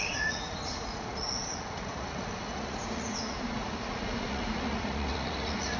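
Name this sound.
bird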